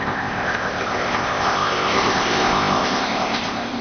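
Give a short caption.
Ice resurfacer running as it drives past.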